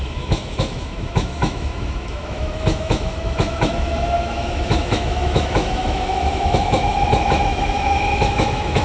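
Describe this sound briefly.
Keisei AE-series Skyliner electric train pulling out of a station, its wheels clicking over rail joints more and more often as it gathers speed.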